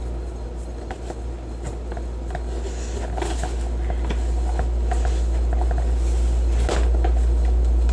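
Hands squeezing and packing crumbly moon sand made of flour and baby oil in a plastic tub: soft rustling with many small scattered ticks, and one sharper click about six and a half seconds in, over a low steady hum.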